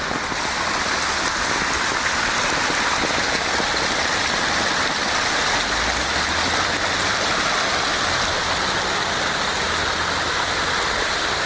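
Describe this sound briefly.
Sewer manhole overflowing: water spouts up around the manhole cover and splashes down over the concrete rim and the ground in a steady rushing stream, the sewer surcharged by a heavy downpour.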